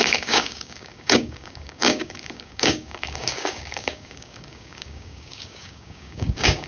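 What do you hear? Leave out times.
Hands squeezing, stretching and pressing a large mass of slime: sticky squelching and crackling with sharp pops as trapped air pockets burst, coming irregularly.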